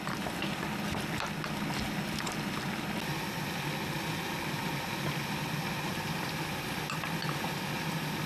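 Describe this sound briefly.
A wooden spoon stirring chopped cucumber and onion with ketchup in a small glass cup, with scattered sharp clinks of the spoon against the glass.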